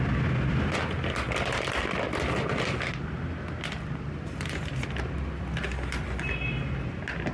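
Plastic food pouches of kimchi pancake mix crinkling and rustling as they are handled. There is a dense flurry of crinkles from about a half to two and a half seconds in, then scattered crinkles and clicks.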